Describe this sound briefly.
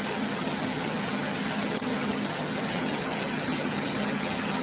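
Subway train running.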